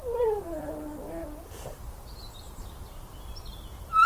This is her dog, Bingo. It's an old american staff dog. If you think it's a chihuahua or a small poodle, this could be normal !
Bingo is alone in his kennel. The beginning is quite soundless.
0:13 mn - If you think this is a frog, you're wrong. Bingo was thinking to be alone and it's simply belching !!
1:55 - All this is too long, and Bingo begins to cry and to bark all this infinite sadness.
Bingo in definitive is a quite strange dog ;-)